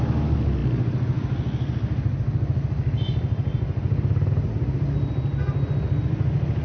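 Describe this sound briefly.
Motorcycle engine running at low speed in city traffic, a steady low drone.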